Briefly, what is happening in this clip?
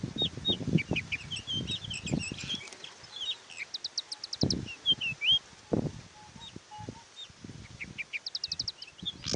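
Small songbirds chirping with many quick whistled notes and a few rapid trills.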